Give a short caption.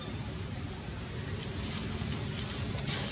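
Steady low rumble of wind buffeting the microphone.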